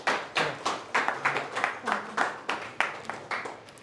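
Hands clapping in a steady run of distinct, sharp claps, about four a second, easing off near the end.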